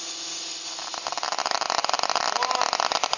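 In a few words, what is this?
plasma cutter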